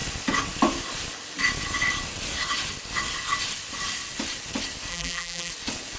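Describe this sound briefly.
Garlic and pepper paste sizzling in hot oil in a small nonstick frying pan while a spatula stirs it, with frequent light scrapes and taps against the pan. The paste is being sautéed until fragrant.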